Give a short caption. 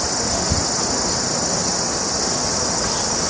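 Steady, high-pitched drone of insects singing, unbroken throughout.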